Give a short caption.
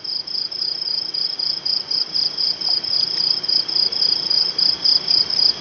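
A cricket chirping in a steady run of evenly spaced, high-pitched chirps.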